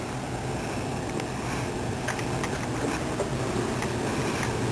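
Steady low hum and rumble, with a few light clicks scattered through.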